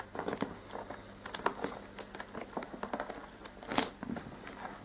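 Cellophane shrink wrap on a boxed Blu-ray set crinkling under fingers as it is picked at to open it: scattered small crackles, with a sharper one about four seconds in.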